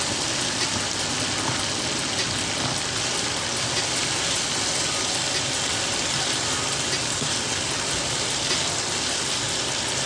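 Beef strips sizzling steadily in a hot frying pan, stirred now and then with a metal spoon.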